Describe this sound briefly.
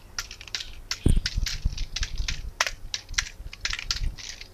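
Typing on a computer keyboard: a run of irregular keystroke clicks, with a few low thumps.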